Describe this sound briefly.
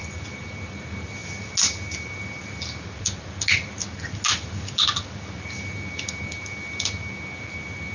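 About a dozen small, sharp clicks and taps at irregular intervals over a faint, steady high-pitched whine.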